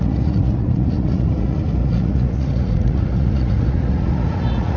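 Inside a moving car on a loose gravel road: a steady low rumble of tyres and engine, with a few faint clicks about two to three seconds in.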